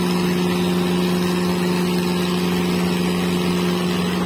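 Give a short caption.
Tractor diesel engine running steadily and loudly.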